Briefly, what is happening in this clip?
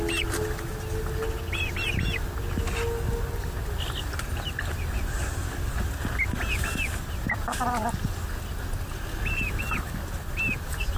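Domestic hens clucking and chirping softly as they feed.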